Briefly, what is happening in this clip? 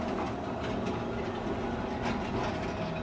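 Electric tram running on its rails: a steady rumble with a low motor hum and scattered short clicks from the track.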